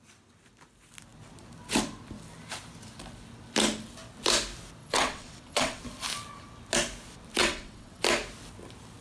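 Thick frost slime (made with instant snow) popping sharply as fingers press and poke into it, forcing out trapped air: one snap about one and a half seconds in, then a run of seven loud pops about two thirds of a second apart.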